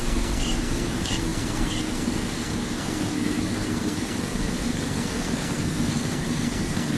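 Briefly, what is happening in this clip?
Kubota farm tractor's diesel engine running steadily as it pulls a loaded trailer.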